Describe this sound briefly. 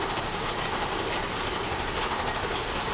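Big Thunder Mountain Railroad mine-train roller coaster cars running along the track, giving a steady rumble and clatter.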